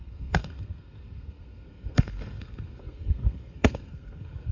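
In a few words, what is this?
Roman candle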